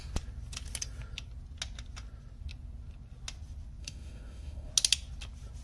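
Metal clicks and taps of a socket and torque wrench being fitted to and turned on a transmission case plug bolt as it is tightened. A sharp click comes just after the start, and a louder double click about four and a half seconds in.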